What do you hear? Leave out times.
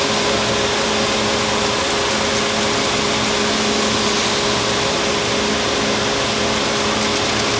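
Textile machinery running steadily: a loud, unchanging mechanical noise with a constant hum beneath it.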